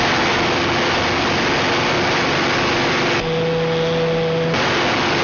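Outboard-motor speedboats running at full throttle across the water: a loud, steady engine note mixed with the rush of spray and wake. A little over three seconds in it switches for about a second and a half to a second boat's engine, a steadier hum with less hiss, then back to the first.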